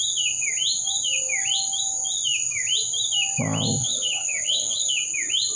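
White-chested babbler singing without a break: a quick phrase of notes that leap up and then step down, repeated about twice a second, over a steady high drone.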